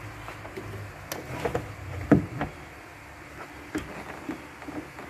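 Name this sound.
knocks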